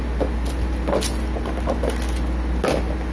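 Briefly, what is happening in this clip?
Hard plastic lunch box and lids of a Tupperware Jolly Tup being handled.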